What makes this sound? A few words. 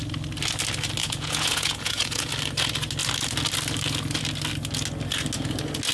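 plastic bag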